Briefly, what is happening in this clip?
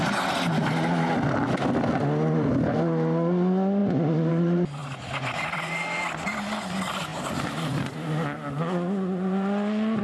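Škoda Fabia Rally2 rally car's turbocharged four-cylinder engine revving hard at full throttle, its pitch climbing and dropping again and again through quick gear changes.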